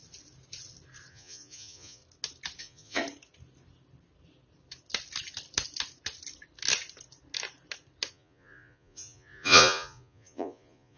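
Scattered knocks and scrapes of kitchen utensils against a large aluminium cooking pot as soaked rice is added and stirred into the broth, with one louder knock about nine and a half seconds in.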